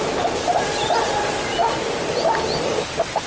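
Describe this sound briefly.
White-breasted waterhen calling.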